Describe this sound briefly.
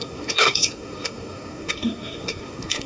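A person chewing a mouthful of ramen noodles and enoki mushrooms: soft, scattered wet clicks and smacks.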